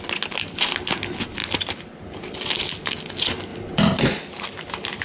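Scissors snipping open a plastic bag of bait clams, with the plastic crackling and crinkling in irregular clicks as it is cut and handled. A louder thump about three and a half seconds in.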